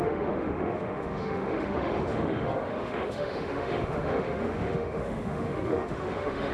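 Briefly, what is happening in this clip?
Jet engine roar of USAF Thunderbirds F-16 fighters flying overhead and away.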